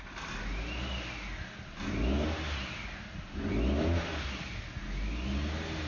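Ford Mondeo Mk3 2.0 Duratec four-cylinder petrol engine, heard from inside the cabin, revving in about four short blips of the throttle, each rising only a little and falling back. The engine struggles to rev because of a broken, blocked catalytic converter.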